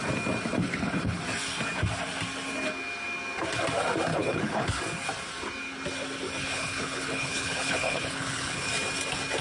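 Rubbing and a few light knocks from a hand wiping inside a wooden kitchen sink base cabinet, over a steady faint hum.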